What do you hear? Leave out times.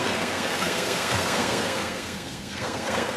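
Small waves breaking and washing up a sandy beach.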